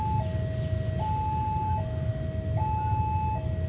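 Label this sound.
level crossing alarm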